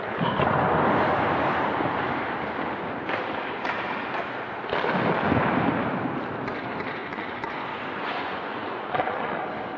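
Ice-skate blades scraping and carving on rink ice, in swells of hiss that jump up sharply about half a second in, around four and a half seconds in and near the end, with scattered knocks of sticks and pucks echoing through the arena.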